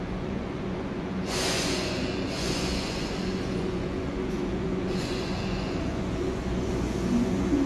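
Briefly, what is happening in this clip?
Electric train at a station.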